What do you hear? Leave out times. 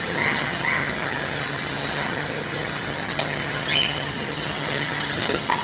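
A few short, high bird chirps over steady city background noise.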